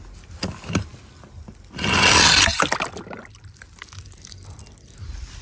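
A die-cast toy car clicks against hard plastic, then slides down a plastic chute with a rising scraping rush about one and a half seconds in and drops into a plastic tub of water, followed by a few light clicks and knocks.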